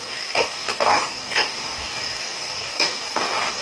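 A slotted metal spatula scrapes and knocks irregularly against a metal kadhai as it stirs a pan of mustard greens (sarson ka saag), with one sharper knock about three seconds in. A faint steady sizzle from the greens cooking runs underneath.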